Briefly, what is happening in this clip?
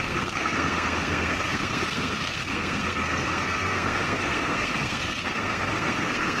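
Steady noise of a truck driving along a paved road, picked up by a camera mounted on the outside of its body: tyre and wind noise with a low engine hum that comes and goes underneath.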